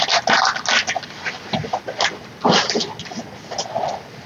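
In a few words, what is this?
trading card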